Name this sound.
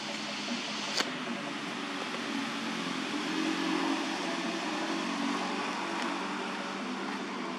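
background noise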